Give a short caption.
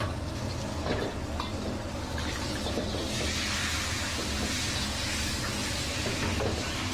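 A whole fish pan-frying in oil in a wok: steady sizzling over a constant low hum from the kitchen range, with scattered clicks of utensils against the wok.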